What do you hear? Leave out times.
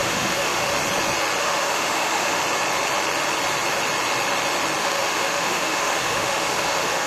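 Electric drill running steadily at high speed, spinning a 220 V sewing-machine universal motor through its chuck to drive it as a generator.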